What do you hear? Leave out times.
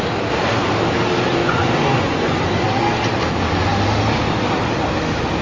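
Motorcycle engines running at low speed some way off, their faint hum under a steady noisy background.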